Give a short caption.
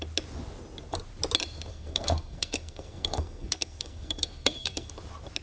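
Metal clicks and clinks of a 10 mm wrench and small steel airgun parts being handled while a fitting on an FX Wildcat action is undone.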